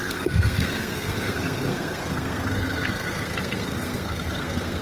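Diesel engine of a Class 150 Sprinter diesel multiple unit pulling away from the station, a steady low engine note heard at a distance.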